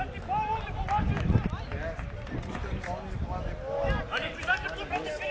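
Several distant voices of players and people around a football pitch calling and talking over one another, indistinct, with a low rumble underneath.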